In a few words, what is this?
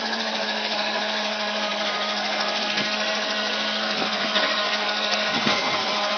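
electric motor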